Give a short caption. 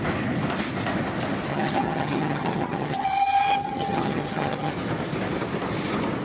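Steam-hauled train running close by, wheels clattering over the rail joints.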